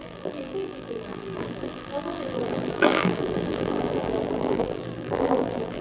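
Indistinct voices murmuring in a meeting hall. About two and a half seconds in there is a sharp knock, followed by a couple of seconds of rustling noise and another short burst of noise near the end.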